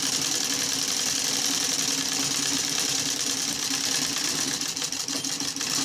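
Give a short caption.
Sewing machine running fast and steady, stitching a hem through coarse sack fabric.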